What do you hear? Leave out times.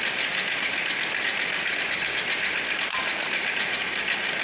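Small homemade DC motor running: its spinning wire rotor rattles on its wire shaft and supports in a steady fast buzz, with a couple of sharp clicks.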